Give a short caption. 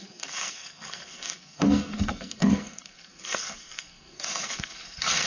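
Machete chopping into a thick green bamboo pole.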